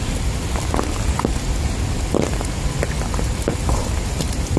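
Light rain falling: a steady hiss, with a few sharp ticks of single drops landing close by.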